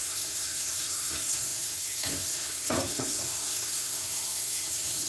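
Blanched almonds frying in hot oil with a steady sizzle. A wire skimmer scrapes and knocks against the pan a few times, sharpest about one, two and two and a half seconds in, as the almonds are stirred and lifted out.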